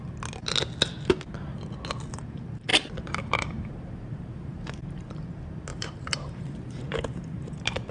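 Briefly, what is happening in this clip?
Rock candy on a stick being bitten and chewed close to the microphone: sharp, irregular cracks and crunches as the hard sugar crystals break between the teeth.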